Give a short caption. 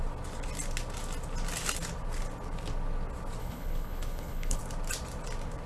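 Foil wrappers of Bowman trading-card packs crinkling and tearing as the packs are opened by hand, in irregular sharp crackles.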